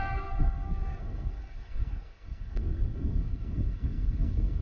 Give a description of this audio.
SU42 train after modernization passing by old railway station. The recording comes from a sound walk around the Zawarcie district. Sound captured with ZOOM H1.